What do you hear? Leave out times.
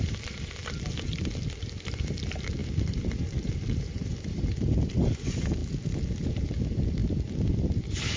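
Hot oil sizzling in a steel pot on a portable gas stove, frying a tempering of spice seeds and dried red chillies.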